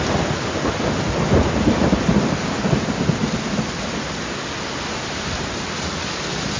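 Steady heavy rain with a long roll of thunder, strongest from about one to three and a half seconds in, then easing back to the rain.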